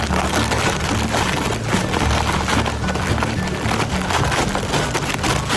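Clear plastic packaging bag crinkling in the hands as a squishy toy is worked out of it: faint, scattered crackles.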